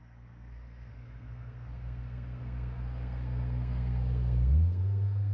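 Road traffic: a motor vehicle's engine hum grows louder over several seconds, is loudest about five seconds in with a brief change in pitch, then holds.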